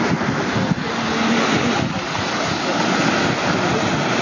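Steady wash of ocean surf on the beach, with wind on the microphone.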